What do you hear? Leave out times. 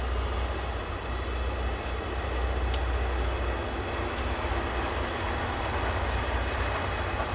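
Steam-hauled train behind the 8620-class locomotive 58654 running along the track.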